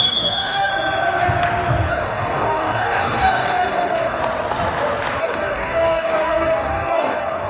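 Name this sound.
referee whistle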